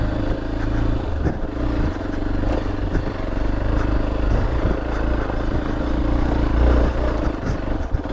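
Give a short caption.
Hero Xpulse 200 motorcycle's single-cylinder engine running steadily while riding, with wind noise and scattered knocks on the camera microphone.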